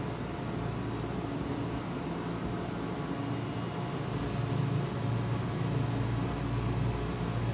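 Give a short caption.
Steady hum and hiss of a stationary Nagano Electric Railway 1000 series electric train's air conditioning and on-board machinery, with a few faint steady tones.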